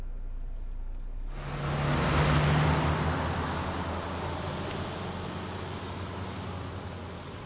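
A car going by on the road, swelling to its loudest about one and a half to two and a half seconds in and then fading slowly.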